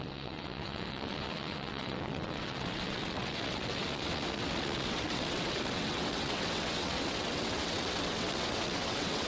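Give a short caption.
A vehicle running and gathering speed.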